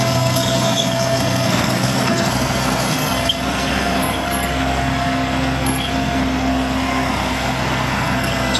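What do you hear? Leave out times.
Bobcat MT85 mini track loader's diesel engine running steadily under a constant whine while the machine drives on its rubber tracks, with scattered small high squeaks.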